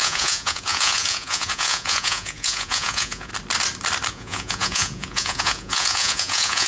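Moyu RS3 M MagLev magnetic 3x3 speed cube being turned quickly by hand, a fast, uneven run of plastic clicks and scrapes as the layers move. The stock cube turns with a sandy, gritty feel that can be heard, and its magnets click the layers into place.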